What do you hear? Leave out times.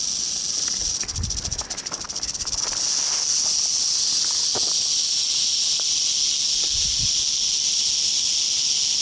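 Western rattlesnake (Crotalus oreganus) rattling its tail.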